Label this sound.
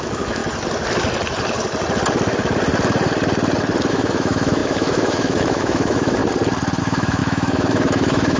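motorcycle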